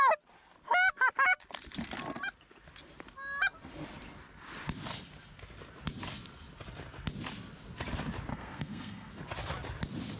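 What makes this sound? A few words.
goose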